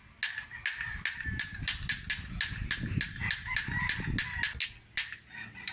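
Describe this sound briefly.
Hammer tapping a new tensioner bearing into its pulley, slowly and evenly: quick, light metallic taps with a ringing edge.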